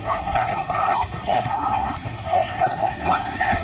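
Girls' voices chattering and calling out over the light thuds of feet skipping across artificial turf, with one sharper thud near three seconds in.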